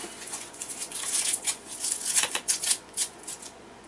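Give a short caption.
White mailing envelope crinkling and rustling as hands pull and work at its sealed top to open it.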